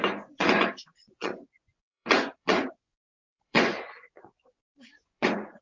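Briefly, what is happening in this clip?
Short scraping and knocking handling sounds of a utensil and food being worked on a serving plate, a string of brief bursts that cut in and out through a video-call microphone.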